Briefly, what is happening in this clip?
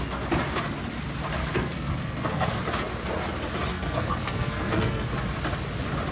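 Heavy diesel earthmoving machinery running hard with a deep engine drone.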